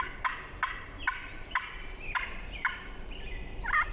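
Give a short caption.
Hand-worked turkey call imitating a hen, used to strike a gobbler.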